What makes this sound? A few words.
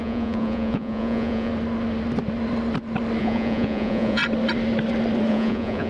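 excavator engine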